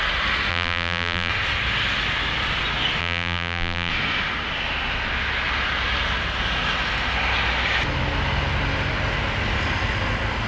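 Boeing 737 airliner's twin jet engines running at low taxi power as the plane turns on the runway: a steady hiss and hum, with a low drone coming in about seven and a half seconds in.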